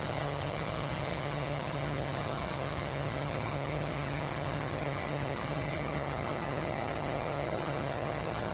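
Airliner jet engines running steadily at low power as an Airbus A380 with four Rolls-Royce Trent 970 turbofans taxis, a constant rumble with a faint high whine.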